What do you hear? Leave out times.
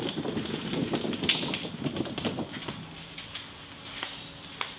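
A dried, stiff deer hide stapled to a wooden frame being handled and lifted: scattered light knocks and clicks.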